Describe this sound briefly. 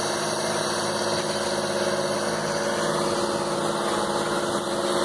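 John Deere 8R tractors' diesel engines running steadily as they pull tillage implements through a field, a constant even engine note with no changes in pitch.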